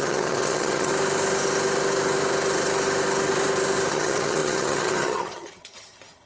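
16mm film projector running, a steady mechanical rattle with a constant hum. It fades away about five seconds in, leaving only a few faint clicks.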